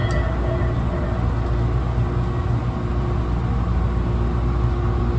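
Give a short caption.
Electric commuter train running along the track, heard from just behind the driver's cab: a steady rumble of wheels and motors with a faint steady hum.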